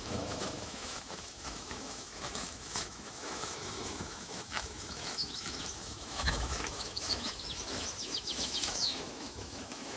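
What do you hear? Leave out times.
Horses grazing close by, tearing and chewing grass and hay with a soft, irregular crunching.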